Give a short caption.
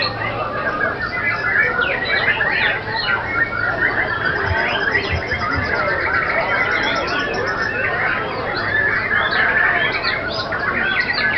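Many caged songbirds singing at once, a dense, continuous mix of chirps, trills and whistles from dozens of birds hung in contest cages.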